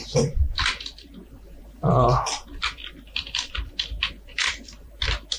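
Computer keyboard typing: a run of short, irregular key clicks.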